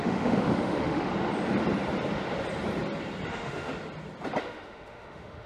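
Electric commuter train pulling away along a station platform, its wheels clattering over the rail joints as it draws away and fades, with one brief louder knock about four and a half seconds in.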